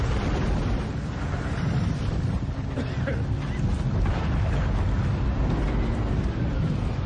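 Landing craft engine running steadily as the boat runs in, with wind and waves against the hull.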